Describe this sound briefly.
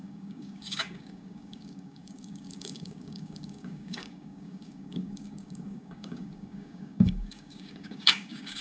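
Small screwdriver scraping and prying in the gap between two plastic-cased sealed lead-acid batteries held together by a double-sided sticky pad.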